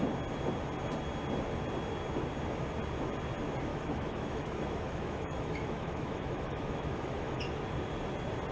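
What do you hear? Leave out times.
Running noise of a JR Central Tokaido Line Home Liner train heard from inside the carriage: a steady, loud rumble of the train at speed.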